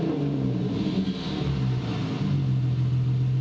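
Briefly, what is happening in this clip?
2008 Ford Mustang's 4.0-litre V6 running through an exhaust with the mufflers removed, revved while standing.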